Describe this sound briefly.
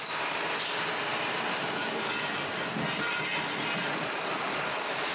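Vehicle running slowly in street traffic, a steady rumbling road noise with rattles.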